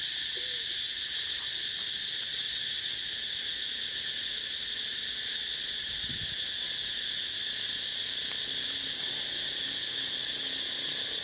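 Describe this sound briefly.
Steady, high-pitched drone of an insect chorus, unbroken throughout.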